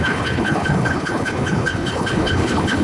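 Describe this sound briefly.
Massey 9000 tractor-mounted mini combine harvester running under load: a diesel engine and harvesting machinery working steadily, with a fast, even, high-pitched clatter throughout.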